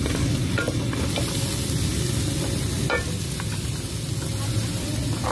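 Sliced onions sizzling as they fry in hot oil in a metal pan, with ginger and garlic, and being stirred. A few sharp clinks against the pan, the clearest about one second and three seconds in.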